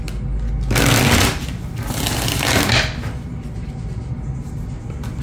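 Tarot deck being shuffled by hand: two bursts of shuffling about a second apart, the second ending in a sharp click.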